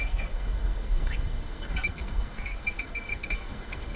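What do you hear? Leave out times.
A hunting dog's collar bell jingling in quick, irregular bursts, over a low rumble of wind on the microphone.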